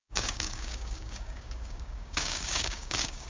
Foley, Village, Hitting a Bushes 02
Bush, Day, Dry, Hit, Hitting, Leaves, Natural, Nature, Summer, Trees, Wind